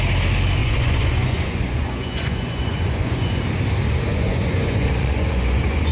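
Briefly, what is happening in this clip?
Street traffic heard from among the vehicles: engines running steadily.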